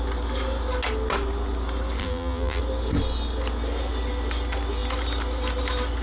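A few sharp clicks and taps of trading cards and their holders being handled and set down on a table, with one louder, duller knock about three seconds in, over a steady low hum.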